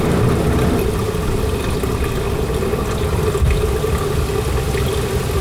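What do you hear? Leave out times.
Maytag top-loading washer running in its spin cycle, heard from underneath: a steady motor hum with water rushing through the belt-driven drain pump as it pumps out.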